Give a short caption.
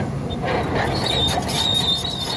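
Shantui crawler bulldozer working: engine running under a clatter of steel tracks.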